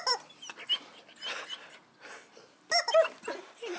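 A rubber squeaky chicken toy squeaking as it is pressed underfoot, twice, about three seconds apart. A dog makes angry noises at the toy being squeezed.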